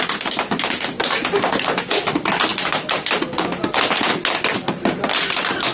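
A small group of people clapping their hands, irregular overlapping claps at several a second.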